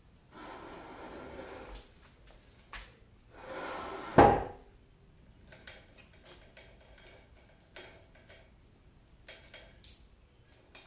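Cast-iron lathe parts being worked by hand during disassembly: metal scraping as a part slides, a second slide that ends in a loud metal clunk about four and a half seconds in, then scattered small metallic clinks.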